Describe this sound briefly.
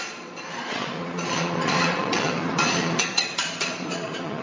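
Metal spatulas clacking and scraping on a steel teppanyaki griddle as fried rice and egg are chopped and turned.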